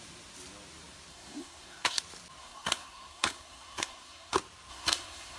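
Sharp, hard knocks, about two a second, starting about one and a half seconds in. A faint steady high tone runs under them from about halfway.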